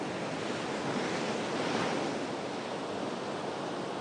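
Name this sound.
sea waves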